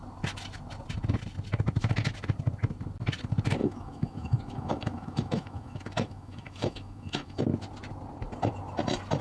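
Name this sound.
dough handling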